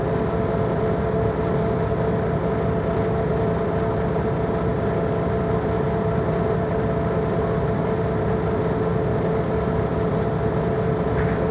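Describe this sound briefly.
Inside a Mercedes-Benz O405GN² articulated bus running at a steady pace: an even drone of engine, drivetrain and road rumble with a steady whine running through it, unchanging in pitch.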